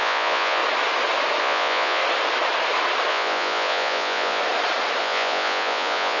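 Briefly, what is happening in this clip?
Steady rushing of flowing stream water: an even hiss that holds level throughout, with no knocks or breaks.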